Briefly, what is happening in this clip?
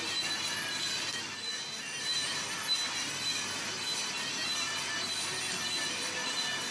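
Machinery running steadily, with a continuous high metallic squeal made of several held tones over a dense rumble.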